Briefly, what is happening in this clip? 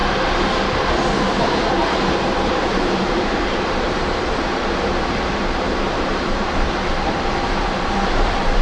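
Metro train running at speed through a tunnel, heard from inside the passenger car: a steady rumble of wheels on rail and running gear, swelling briefly louder a few times.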